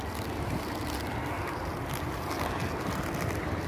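Steady rushing noise of wind on the microphone and road noise from a moving bicycle, heaviest in the low end, with a few faint ticks.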